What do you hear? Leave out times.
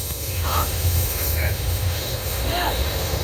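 Intermodal freight train's double-stack container cars rolling past on the rails.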